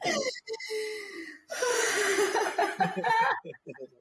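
A woman laughing heartily over a video call in a laughter yoga exercise. Short bursts of laughter at first break into one long, loud peal of laughter in the middle.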